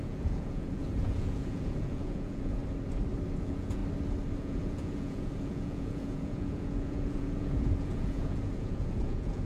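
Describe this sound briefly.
Mitsubishi Fuso truck driving on a wet road, heard from inside the cab: a steady engine drone and road rumble.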